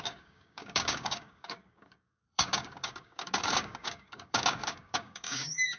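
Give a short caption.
Cub Cadet GTX1054 lawn tractor's steering pinion and sector gear clattering and clicking irregularly as the steering is turned back and forth.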